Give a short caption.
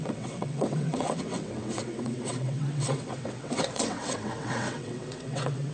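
Hands pressing a taped HID ballast into place against plastic motorcycle fairing: scattered clicks, taps and rubbing.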